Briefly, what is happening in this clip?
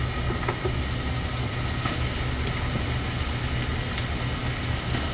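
Lotus root slices deep-frying in oil in a stainless steel pot.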